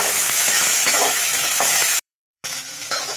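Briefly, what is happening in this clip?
Sliced onions frying in hot oil in a wok: a steady sizzle with a spatula scraping and clicking against the pan.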